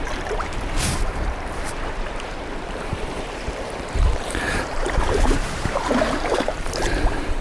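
Fast-running river at high water, rushing and sloshing around someone wading across the current. A brief sharp knock sounds about half a second in.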